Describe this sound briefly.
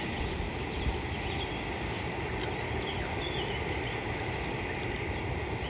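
Outdoor ambience of a steady, high insect chorus, with short bird chirps scattered throughout.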